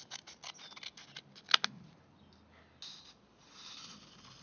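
Scissors snipping through a paper seed packet: a quick run of small cuts and clicks, with one sharper snip just before the two-second mark. About three seconds in, a soft paper rustle follows as the opened packet is tipped to pour the seeds out.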